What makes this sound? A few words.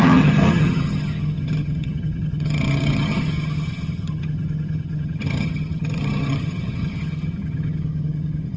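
ATV engine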